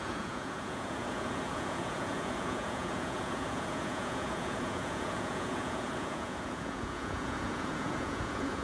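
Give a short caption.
Steady cockpit noise of a Cessna Citation CJ3 business jet in high-altitude cruise: an even rushing drone of airflow and its twin turbofan engines, heard from inside the cabin.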